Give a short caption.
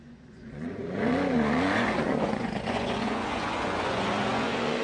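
Noble M600 Speedster's Yamaha-derived 4.4-litre twin-turbo V8 revving hard up and down, with tyres squealing as the car slides through tight turns. The noise comes in two loud spells.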